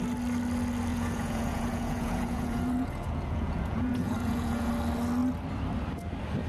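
Small electric faucet water pump humming while the tap runs into a stainless steel sink bowl, with water splashing. The pump cuts out about two and a half seconds in as the tap is shut, runs again for about a second and a half when it reopens, then stops.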